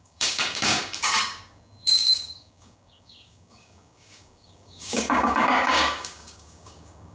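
Metal tools and engine parts clinking and clattering as they are handled: a few light knocks, a sharp ringing clink about two seconds in, then a louder rattling clatter of metal around five and a half seconds in.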